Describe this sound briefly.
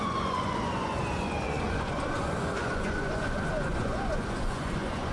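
An emergency vehicle siren wailing.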